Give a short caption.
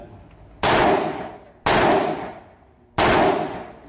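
Rifle shots from an AR-style rifle.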